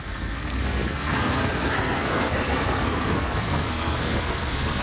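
Car driving hard on a loose gravel and mud track, heard from its open boot: tyre and road noise that builds over the first second and then holds, with a low engine rumble and wind buffeting the microphone.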